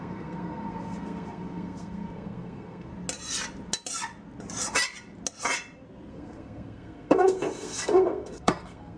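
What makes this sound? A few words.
cooking pot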